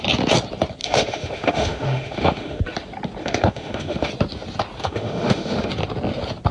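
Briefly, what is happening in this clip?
Toy packaging being opened by hand: crinkling and tearing of cardboard and plastic, with scattered clicks and knocks.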